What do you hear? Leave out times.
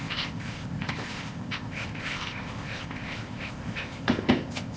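Small hand brush sweeping clipped hair off a rubber-matted grooming table.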